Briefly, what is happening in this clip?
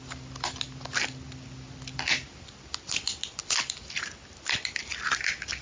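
Hands handling small plastic containers and a silicone zipper pouch: scattered clicks and taps.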